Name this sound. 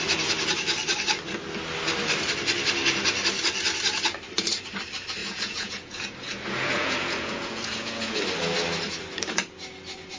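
hand saw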